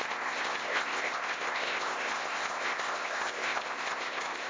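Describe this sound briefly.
A large concert audience applauding, breaking out all at once as the piece ends and holding steady as dense, full clapping.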